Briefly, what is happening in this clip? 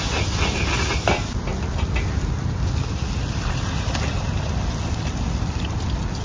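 Noodles stir-frying in a large steel wok over a high gas flame: a steady sizzle with the burner's rushing rumble underneath, and a few clinks and scrapes of the metal ladle against the wok.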